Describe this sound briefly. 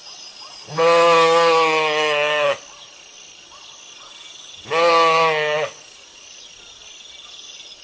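Sheep bleating.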